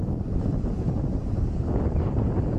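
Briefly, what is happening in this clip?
Strong monsoon wind buffeting a smartphone's microphone: loud, steady wind noise, with surf breaking on the shore beneath it.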